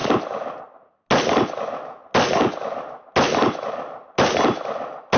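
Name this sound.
rifle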